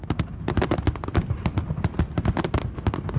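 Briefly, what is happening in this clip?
Aerial fireworks display.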